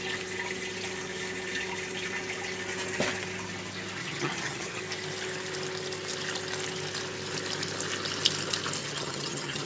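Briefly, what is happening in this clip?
Würth Biomatic parts-washing fountain running: its circulation pump hums steadily while the cleaning fluid pours from the flexible nozzle and trickles over an aluminium intake manifold into the basin.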